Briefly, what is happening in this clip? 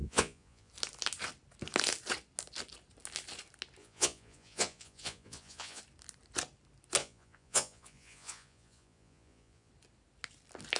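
Hands kneading, folding and pressing thick slime: irregular clusters of wet squelching pops and crackles as air pockets squeeze out.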